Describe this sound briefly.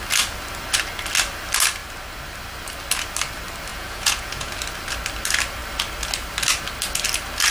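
3x3 Rubik's cube being turned in quick, irregular clicking snaps of its layers.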